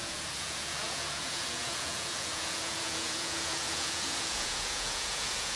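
The Giessbach waterfall rushing, an even, unbroken wash of falling water.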